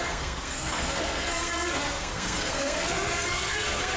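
Electric motors of 1/10-scale on-road RC touring cars whining, rising and falling in pitch as the cars speed up and slow down, over a steady rushing background.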